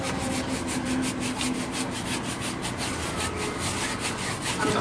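Paintbrush scrubbing white gesso onto a drawing: faint, quick back-and-forth brush strokes, several a second.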